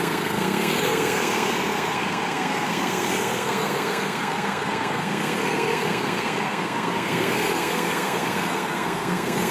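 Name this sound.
motorcycle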